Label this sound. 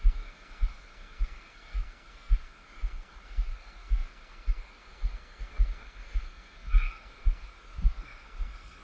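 footsteps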